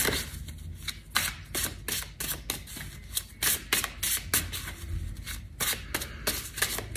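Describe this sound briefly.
A tarot deck being shuffled by hand, faint.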